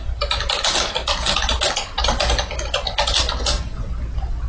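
Typing on a computer keyboard: a quick run of keystrokes that thins out near the end.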